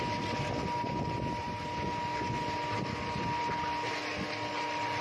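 Molten metal pouring from a tilted induction melting furnace: a rough, steady rushing noise full of irregular crackles, over a thin steady high whine from the furnace.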